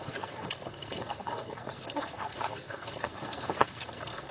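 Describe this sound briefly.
Native chickens clucking over the scattered small noises of piglets feeding from a dish.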